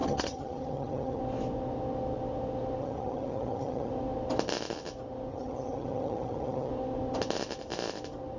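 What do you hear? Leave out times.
MIG welder laying short tack welds on thin-gauge sheet steel.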